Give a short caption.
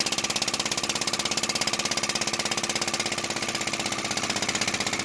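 Boat engine running steadily under way, with a rapid, even pulsing beat.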